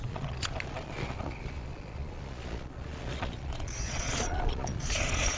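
Spinning reel being cranked in two short spells from about four seconds in: a whirring, clicking gear sound with a thin high whine. A couple of light clicks come about a second in.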